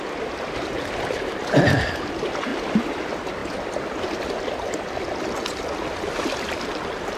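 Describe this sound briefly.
River current running steadily.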